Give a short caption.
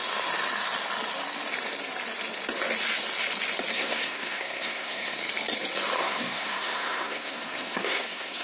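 Chicken pieces in thick masala sizzling in a black kadai while a flat metal spatula stirs them, with sharp clicks of the spatula against the pan now and then.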